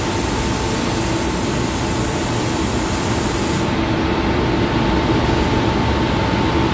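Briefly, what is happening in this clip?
Liquid-paint spray gun hissing steadily as it sprays paint onto metal parts, over a steady hum with two held tones.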